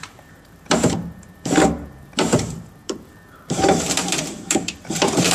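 BMW E46 3 Series power window motor straining against a failed window regulator, crunching and clicking in three short bursts and then in a denser run of about two seconds near the end. The crunching sounds absolutely horrible and is the sign of a broken regulator, most likely a bound cable.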